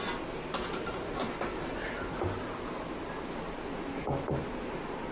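Aluminium idli plates clinking and knocking against their central stand and the pot as they are stacked: a few scattered light clicks, then two sharper knocks close together about three and a half seconds in.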